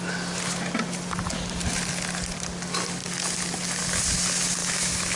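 Plastic bags rustling and crinkling as they are handled, with many quick, irregular crackles.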